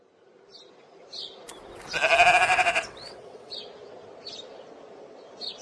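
A sheep bleats once, a high, wavering call of about a second, a little over one and a half seconds in. Short bird chirps come now and then around it.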